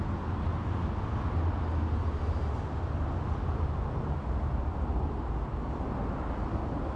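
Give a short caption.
Steady low rumbling noise of riding an electric hire bike along a paved path.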